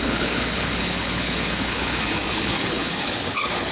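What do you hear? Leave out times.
Road traffic.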